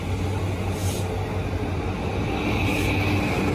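A JR Yokosuka Line electric multiple-unit train rolls slowly along the platform with a steady low rumble and a high hum. There are two brief hisses, about one second and three seconds in.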